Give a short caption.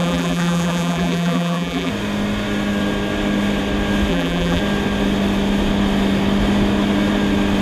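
Yamaha WaveRunner jet ski engine running steadily at cruising speed under way.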